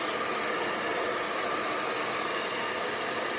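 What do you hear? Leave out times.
Handheld hair dryer running steadily, blowing on hair.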